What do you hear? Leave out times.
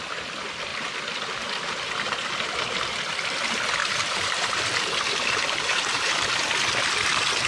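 Spring water running and trickling over mossy rocks and channels, a steady hiss.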